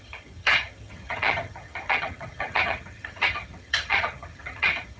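Wooden spinning wheel turning under steady treadling, a faint soft noise repeating about three times every two seconds as the flyer spins wool into yarn.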